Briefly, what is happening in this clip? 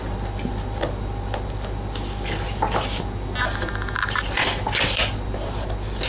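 Pages of a thick pattern book being turned by hand: paper rustling and flicking.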